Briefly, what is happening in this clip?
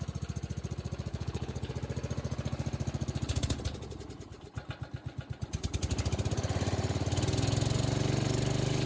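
Onan NB two-cylinder engine on a Gravely garden tractor running after a cold start.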